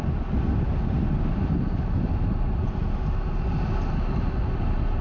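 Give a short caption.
Steady wind and road noise from a bicycle-mounted camera while riding: a constant low rumble of wind on the microphone, with faint steady tones above it.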